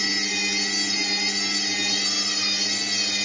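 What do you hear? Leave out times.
Hotpoint front-loading washing machine's motor whining as the drum turns through heavy suds.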